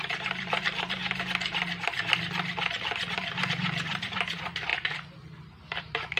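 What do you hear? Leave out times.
Metal spoon stirring quickly round a plastic mixing bowl, scraping and clicking on the bowl's sides and bottom as salt is dissolved in hot water.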